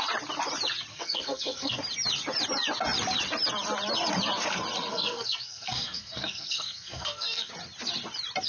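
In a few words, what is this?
chicken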